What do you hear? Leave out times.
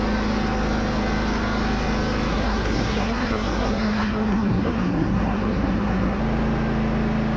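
Wood-Mizer twin-blade edger running steadily, its gas engine holding a constant note while cedar boards are edged.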